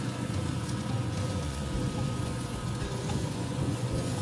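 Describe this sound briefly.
A Yoder YS640 pellet grill running hot for direct grilling: a steady rumble and hiss of its fire and fan, with faint sizzling from steaks on the grate and a few light crackles.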